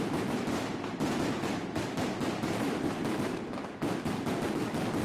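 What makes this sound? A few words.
firecrackers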